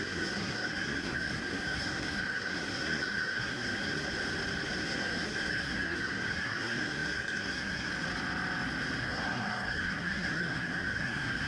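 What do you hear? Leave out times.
Steady riding noise from a camera on a moving motorcycle: wind rushing over the microphone and the engine running, with a constant high whine laid over it.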